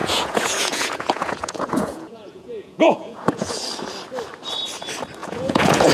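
Goalkeepers diving from their knees onto grass, their bodies landing with dull thuds and scuffs on the turf.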